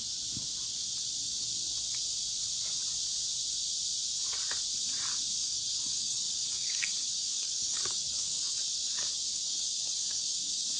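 A steady high-pitched hiss, with a few faint rustles and soft clicks as the folded-paper crown and a plastic bottle of liquid glue are handled.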